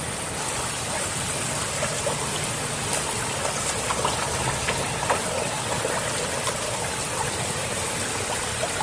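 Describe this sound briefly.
Koi feeding at the pond surface.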